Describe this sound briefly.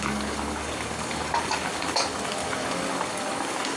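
Sauce bubbling and sizzling in a frying pan as braised Napa cabbage with eggs simmers: an even crackling hiss.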